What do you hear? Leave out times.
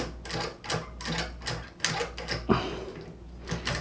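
Vintage Master Lock No. 77 padlock worked with its newly impressioned key: a run of irregular metal clicks and rattles as the key turns the lock.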